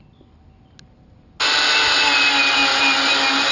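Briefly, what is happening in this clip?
Electric angle grinder grinding steel sheet pieces, with a high whine over a harsh grinding noise.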